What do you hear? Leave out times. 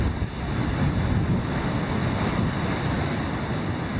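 Rough Caspian Sea surf breaking and foaming against shell-limestone boulders, a continuous loud rush, with wind on the microphone.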